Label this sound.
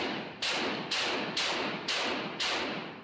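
shotgun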